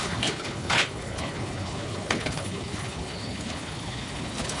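A few sharp metal clinks and scrapes of a spatula against a charcoal grill grate and a steel serving tray, the loudest about a second in, over steady street background noise.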